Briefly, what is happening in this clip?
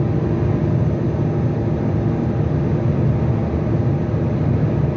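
Car driving at motorway speed: a steady low rumble of tyres and engine with a faint steady hum, unchanging throughout.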